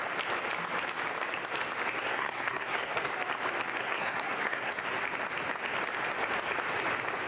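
Large crowd applauding, many hands clapping steadily.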